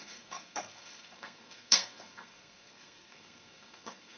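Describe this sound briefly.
A few light, irregular clicks and taps.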